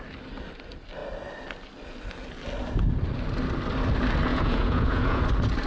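Mountain bike rolling fast down a dirt trail: tyre noise and small clicks and rattles from the bike, with wind buffeting the microphone. The rumble gets much louder about three seconds in as the bike picks up speed on a straight stretch.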